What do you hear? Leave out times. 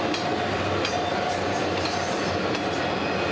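Intermodal freight train of double-stack and trailer-carrying cars rolling past at speed, a steady rumble and clatter of wheels on rail.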